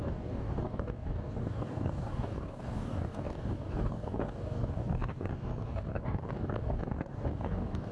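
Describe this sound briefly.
Royal Enfield Hunter 350's single-cylinder engine running under way through its stock exhaust, steady throughout. Three short horn beeps from traffic sound over it.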